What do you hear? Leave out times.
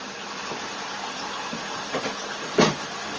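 Dishes and cutlery clattering.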